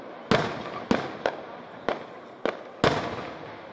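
Aerial firework shells bursting, six sharp bangs at uneven intervals, each trailing off in an echoing rumble. The last bang comes about three seconds in, and its rumble dies away afterwards.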